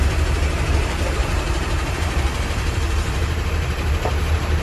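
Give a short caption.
Tata truck's diesel engine running under way at highway speed, a steady deep rumble with road noise, heard from inside the cab.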